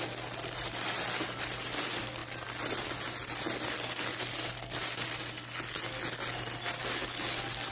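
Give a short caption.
Thin plastic mailer bag crinkling and rustling as it is handled and opened.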